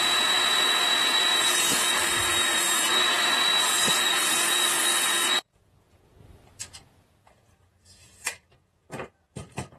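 Table saw running with its blade spinning free, a steady whine that cuts off suddenly about five and a half seconds in. Then a few faint clicks and taps as a tape measure is laid along a board.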